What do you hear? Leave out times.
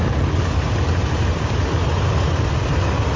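Toyota 4Runner's V6 engine running at low revs as the truck crawls slowly forward.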